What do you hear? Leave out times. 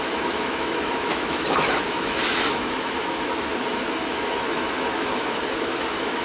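Steady rushing hum of a room fan or air conditioner.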